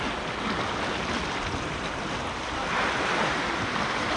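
Sea waves washing and splashing against a rocky shoreline, swelling a little louder about two and a half seconds in.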